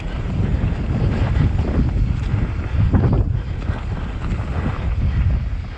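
Wind buffeting the microphone of a mountain biker's action camera during a fast descent, over the rumble of knobby tyres on dirt and leaf litter, with irregular knocks and rattles as the bike goes over bumps.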